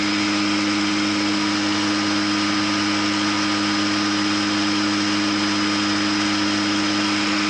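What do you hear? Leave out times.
Homemade centrifuge, a tuna can spun at about 6500 rpm inside a bucket, running at a steady speed. It makes a loud, constant motor hum and whine that neither rises nor falls.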